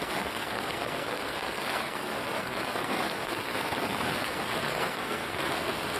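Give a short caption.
Oxyacetylene cutting torch hissing steadily as it cuts through scrap metal.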